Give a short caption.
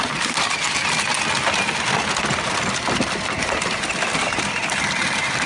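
Battery-powered ride-on toy quad driving over dirt: the steady whine of its electric drive motor and gearbox, with a crackle of plastic wheels rolling over dirt and small stones.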